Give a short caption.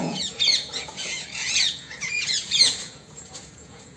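German Shepherds at play, an adult and a puppy.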